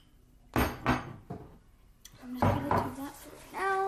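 A spoon knocking sharply against an ice cream tub or bowl while ice cream is scooped and served: a light click, then two pairs of loud knocks.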